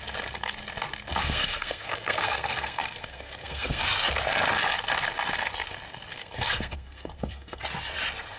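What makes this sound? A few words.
chalk crushing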